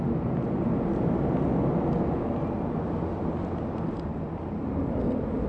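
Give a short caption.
Steady rumble of city road traffic.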